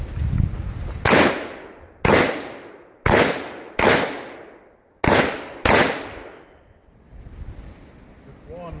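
Six shotgun shots fired at a steel plate rack, roughly a second apart with a pair close together near the middle, each dying away over about a second.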